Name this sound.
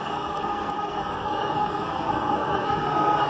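freight train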